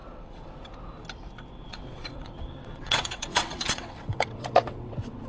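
Scattered sharp metallic clicks and clinks of a homemade injector-pulling tool and hand tools working on the fuel injectors of a BMW N53 six-cylinder, thickest about two and a half to four and a half seconds in.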